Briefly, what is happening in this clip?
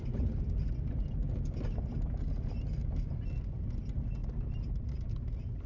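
Car driving on a dirt road, heard from inside the cabin: a steady low rumble of engine and tyres on the unpaved surface.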